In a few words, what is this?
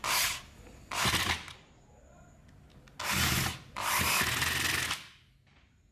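electric screwdriver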